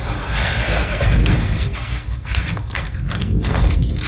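Folded paper rustling and crinkling in quick, uneven handfuls as the last folds of a paper boat are pulled open.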